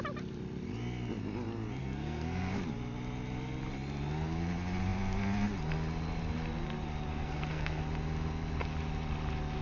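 Honda motorcycle engine under way, revs climbing and dropping at gear changes about two and a half and five and a half seconds in, then holding a steady cruise.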